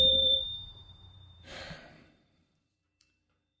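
A high, steady squeal of microphone feedback with a lower tone under it, over a fading low rumble, dying away within about a second and a half. A brief rush of noise follows about two seconds in, then dead silence.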